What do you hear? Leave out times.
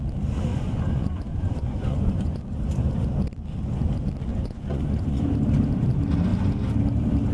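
Electric passenger train running at speed, heard from inside the car: a steady rumble of wheels on rail.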